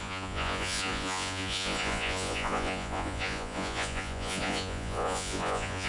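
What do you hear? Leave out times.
Fabric rubbing and scattered light clicks and knocks from a paramotor harness being handled as a seatboard is worked into its seat.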